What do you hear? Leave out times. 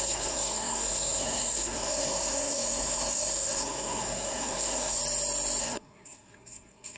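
Bench grinder running with a cloth buffing wheel while an epoxy-resin knife handle is pressed against it in repeated passes.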